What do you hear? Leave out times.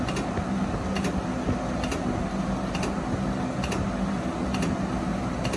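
Steady hum of running machinery.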